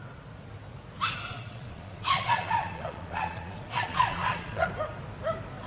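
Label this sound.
dog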